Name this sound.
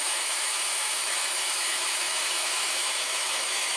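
band saw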